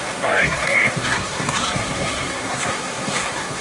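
Hoofbeats of a horse galloping on grass turf, a run of soft thuds, with a brief pitched call about half a second in.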